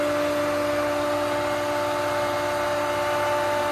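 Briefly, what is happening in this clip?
YETI SmartBench CNC router cutting a sheet, its router spindle whining with a steady hum of the dust-extraction vacuum running alongside.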